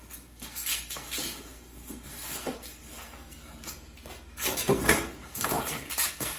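Knocking and rustling of things being rummaged through in stacked plastic crates, with a loud thud and clatter about five seconds in.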